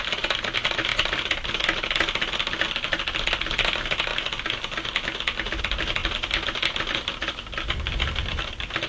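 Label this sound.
computer keyboard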